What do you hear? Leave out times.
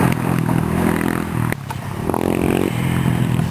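KTM 150 SX two-stroke motocross bike riding laps, its engine revving up and down through the gears.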